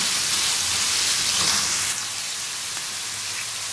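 Beef mince sizzling in hot oil in a frying pan as it is browned with ginger-garlic paste and spices; the sizzle eases a little about two seconds in.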